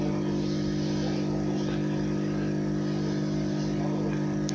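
A steady low hum of a few fixed tones, unchanging, with one faint click near the end.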